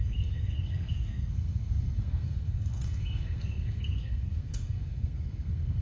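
A bird calling: two short runs of rapid, repeated chirps, one at the start and one about three seconds in, over a steady low background rumble. A single sharp click comes a little before the end.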